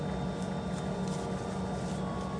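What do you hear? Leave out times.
Steady low hum of room tone with a few thin steady tones, and faint soft ticks and rustles from a crochet hook working yarn.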